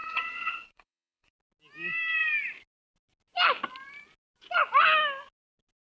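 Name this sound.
voice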